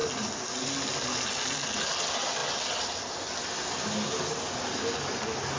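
Model trains running round the layout: a steady whir of small electric motors and wheels on track, with a hiss that swells about one and a half seconds in.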